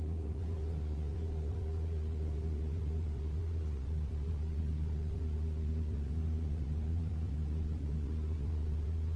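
Toyota RAV4 Prime's heat pump humming steadily, heard from inside the cabin as a low, even hum with a few faint steady tones above it. It is pretty loud but free of the abnormal heat pump noise the owner is trying to reproduce.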